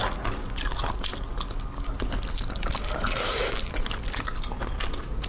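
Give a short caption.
Close-up eating sounds of boiled shellfish: shells cracking and crunching as they are pulled apart and bitten, with wet chewing and sucking. Many sharp cracks come in irregular clusters.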